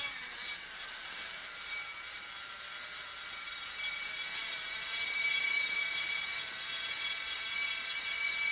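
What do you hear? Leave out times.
Small hand-held electric motor pressed against the rim of a gimbal-mounted gyroscope wheel, whirring with a rubbing hiss as it spins the wheel up to speed. It falters briefly late on.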